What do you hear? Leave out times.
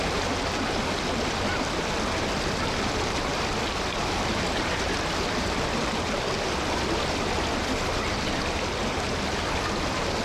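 Steady rush of flowing water, high and fast after heavy rain.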